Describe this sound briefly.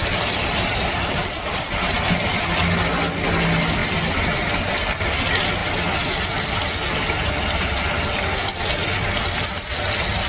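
Kitchen tap running into a stainless steel bowl of chopped water spinach in a sink, a steady splashing stream as a hand stirs and rinses the leaves.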